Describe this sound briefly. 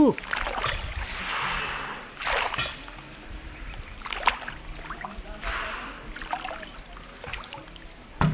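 Swimming-pool water sloshing and lapping as a person wades and moves through it.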